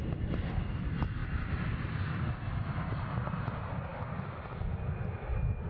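Boeing 777-300ER jet on landing approach with its GE90 engines at low thrust: a steady jet rumble and hiss, the hiss brightening a little in the middle as the plane passes closest.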